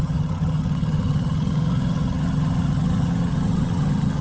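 Aprilia Tuono 660's parallel-twin engine pulling at low speed on a steady, light throttle, its low note lifting slightly about two seconds in. The fuelling is smooth and not jerky.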